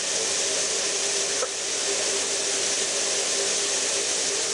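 Emergency safety shower pouring water in a steady, hissing rush, with a faint steady hum under it. There is a single small click about one and a half seconds in.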